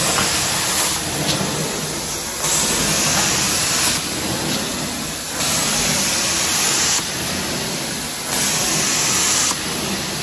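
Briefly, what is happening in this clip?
Carpet-cleaning extraction wand pulled across carpet.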